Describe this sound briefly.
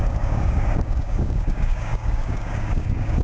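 Wind buffeting the microphone over the engine of a Marflex XN 1600 self-propelled sprayer driving across the field.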